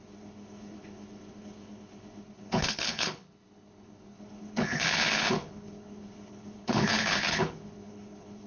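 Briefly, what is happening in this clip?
MIG welder spot-welding steel mounting brackets onto a motorcycle fuel tank.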